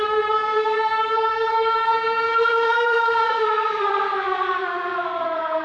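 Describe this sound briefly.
A siren wailing.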